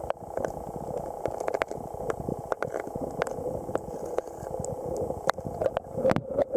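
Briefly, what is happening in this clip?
Water lapping and gurgling, with many small sharp clicks and knocks scattered through it.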